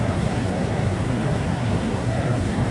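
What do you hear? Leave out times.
American Standard air handler running with its electric heat on: a steady rush of the blower with a low hum underneath. It is running normally, with its return duct reconnected and new high-temperature cutouts fitted.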